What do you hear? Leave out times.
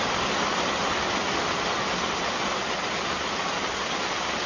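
Hail drumming on the plastic sheeting of a polytunnel greenhouse.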